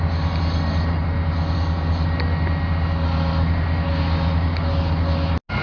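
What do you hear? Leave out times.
International DT466 inline-six diesel engine running steadily with a low, even drone.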